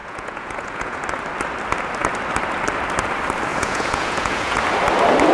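Audience applause: many hands clapping, swelling steadily in loudness. Near the end a strong deep low sound comes in suddenly under the clapping.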